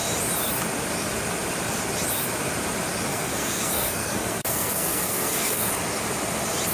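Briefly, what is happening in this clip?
Steady hiss of hard rain.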